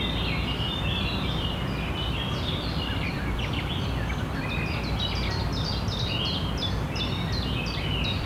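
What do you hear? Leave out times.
A forest bird chorus of many quick, high chirps and trills.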